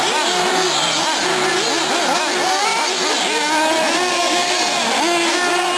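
Several 1/8-scale nitro R/C buggies and short-course trucks racing, their small high-revving engines overlapping as each one revs up and drops off again through the corners.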